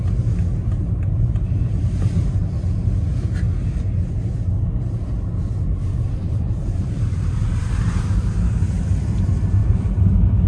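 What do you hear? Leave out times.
Low, steady road and engine rumble heard from inside a car's cabin while driving, gradually getting louder.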